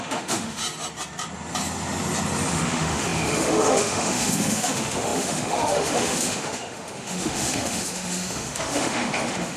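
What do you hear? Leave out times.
Volvo wheel loader's diesel engine running hard under load as it pushes a large marble block, with rumbling and scraping from the block and the chained tyres on the rock.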